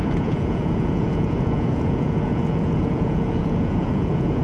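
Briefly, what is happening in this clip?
Cabin noise of a Boeing 737-800 on approach, heard from a window seat over the wing: its CFM56-7B turbofans and the airflow make a steady roar, with a steady droning tone running through it.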